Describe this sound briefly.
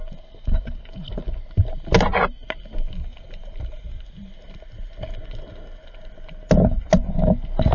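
Underwater sound picked up by a diver's camera: irregular knocks and bumps with water movement, over a faint steady hum.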